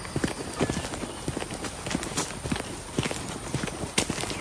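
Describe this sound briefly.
Footsteps walking on a dry dirt track: a continuous run of short, uneven thuds and scuffs.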